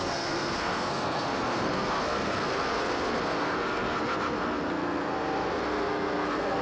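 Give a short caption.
Racing kart engine running hard under the onboard camera, its note rising and falling as the kart speeds up and slows through the corners.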